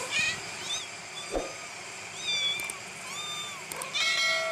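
Kittens mewing in a run of short, high-pitched calls, with a longer, steadier cat call near the end. A single brief thump about one and a half seconds in.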